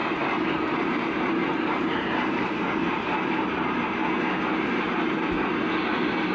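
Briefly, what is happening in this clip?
Lionel O-gauge model trains running on three-rail layout track: a steady rolling rumble of wheels on rail with a constant motor hum.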